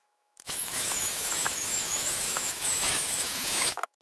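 DrillPro cordless electric air blower running in a burst of about three seconds: a loud rushing hiss with a thin, wavering high motor whine, blowing dust off an opened battery pack's circuit board. It starts about half a second in and cuts off suddenly near the end.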